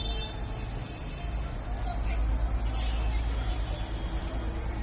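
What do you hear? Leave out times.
Street traffic with vehicle horns honking.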